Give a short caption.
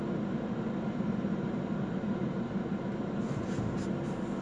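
Steady drone inside a car's cabin with the engine idling, the car almost at a standstill in traffic.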